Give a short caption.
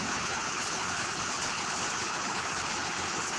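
Caterpillar 120H motor grader's diesel engine running steadily under load as the grader drives down the ramps off a self-loader truck's deck.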